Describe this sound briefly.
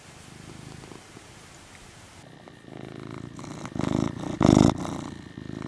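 Domestic cats purring close to the microphone, several cats one after another.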